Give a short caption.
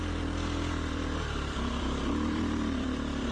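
Enduro dirt bike engine running under varying throttle.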